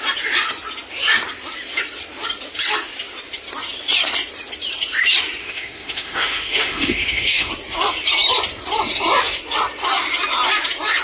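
Little black cormorant chicks begging in the nest with short, high, squeaky calls, several a second and unevenly spaced, the loudest about four and five seconds in.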